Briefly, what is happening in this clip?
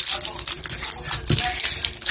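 Hands kneading wet slime, which has just had a spoonful of water added to stop it being sticky, giving a string of irregular short noises.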